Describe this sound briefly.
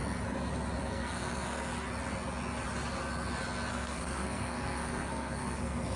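Handheld electric animal clippers running with a steady hum as they cut through the belly and chest wool of a German angora rabbit.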